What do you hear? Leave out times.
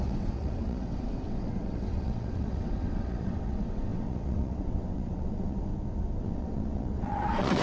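Steady low rumble of a car driving, heard from inside the cabin.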